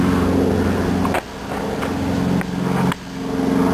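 A steady motor hum made of several even low pitches, broken by three sharp clicks about one and a half, two and a half and three seconds in; after the first and last click the hum drops in level and then builds back up.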